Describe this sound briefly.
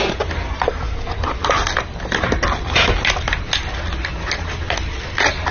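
Cardboard Amazon parcel being torn open and handled by hand: irregular clusters of sharp snaps, rips and crinkles of cardboard and paper, over a steady low hum.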